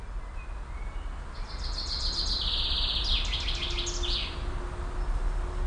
cologne, merheim, merheimer heide, forrest and plane
soundmap nrw: social ambiences/ listen to the people in & outdoor topographic field recordings